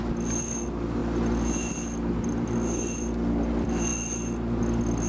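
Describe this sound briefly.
A steady mechanical drone, like a boat engine running.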